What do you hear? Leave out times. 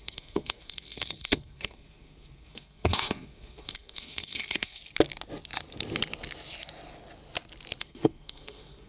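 Cling film crinkling and a plastic tub clicking and knocking as it is handled, a film-wrapped clip-lid food container.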